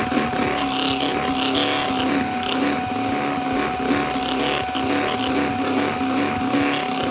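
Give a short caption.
Electric hand mixer running at high speed with a steady motor hum, its beaters whipping egg whites into meringue in a glass bowl.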